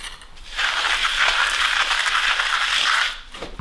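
Scrubbing a concrete floor by hand: a steady scraping rub that starts just under a second in and stops shortly before the end.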